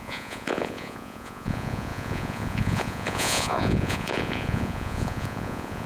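A softball smacking into a catcher's mitt twice: a sharp pop just under a second in, and another a few seconds later, the second just after the pitcher's grunt as she throws.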